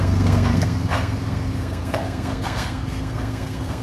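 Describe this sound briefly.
Kitchen utensils knocking and clinking against pots and dishes at irregular moments, over a steady low hum.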